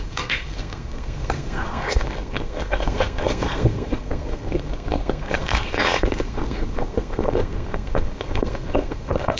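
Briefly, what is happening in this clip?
Close-miked biting and chewing of a soft rolled crepe cake, heard as irregular mouth clicks all through, with a few louder bites.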